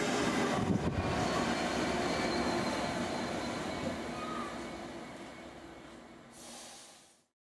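A DB Schenker Class 66 diesel freight locomotive runs past close by and away with its train. Its two-stroke V12 and the rolling wheels make steady rail noise, with a thin squeal from the wheels and a knock about a second in. The noise fades from about halfway and then cuts off near the end.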